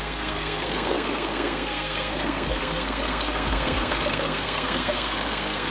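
A jet of water from a small pipe splashes steadily onto wet rocks and into the mouth of a plastic collapsible water container as it is filled.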